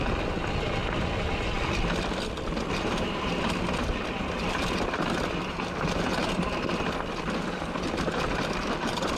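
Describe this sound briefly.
Mountain bike rolling over a rough dirt trail: steady tyre rumble with constant clicking and rattling from the bike.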